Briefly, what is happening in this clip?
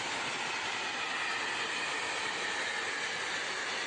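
Trenitalia E.464 electric locomotive and its regional passenger coaches passing close by with a loud rumble.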